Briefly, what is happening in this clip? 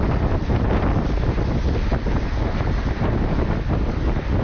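Wind buffeting the microphone of a camera on a moving track bicycle at speed: a steady, loud, low rumble that never lets up.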